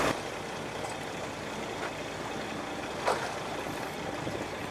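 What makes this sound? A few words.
water splashing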